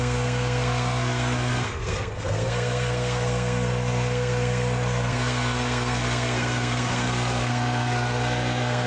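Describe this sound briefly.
Gas backpack leaf blower engine running at steady full throttle.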